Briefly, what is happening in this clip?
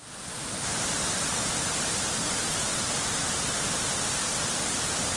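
Steady, loud rushing noise like hiss or falling water, even from low to high pitch.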